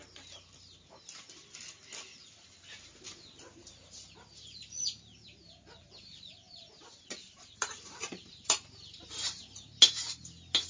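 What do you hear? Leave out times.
Chickens cluck on and off. A spoon and hands clink and scrape against aluminium bowls and plates.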